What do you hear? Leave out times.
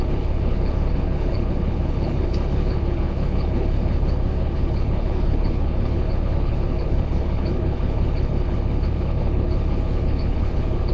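Diesel truck engine idling steadily, heard from inside the cab.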